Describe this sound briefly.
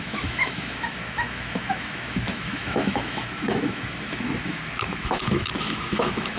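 Beagle puppies whimpering in short, high squeaks, amid the scuffle and clicking of small paws and bodies against the floor and pen.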